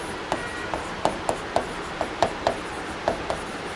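Marker pen writing on a whiteboard: a quick, uneven series of short taps and scratches as the letters are written, about three or four a second.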